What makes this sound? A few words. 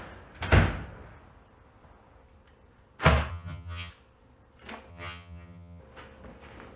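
door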